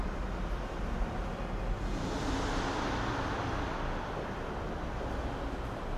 porto, maus habitos - garage 3rd floor
garage 3rd floor haus habitos, sounds and echos from the futureplaces festival
Oporto, Portugal, 14 October 2010